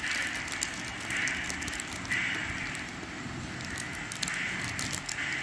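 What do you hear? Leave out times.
Clear plastic wrapping crinkling and crackling as packs of bangles are handled close to the microphone, over a steady background noise.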